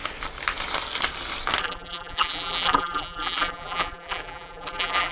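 White paper wrapping being peeled and folded back off a cardboard box, crinkling and crackling with scattered sharp clicks and one louder click about three and a half seconds in.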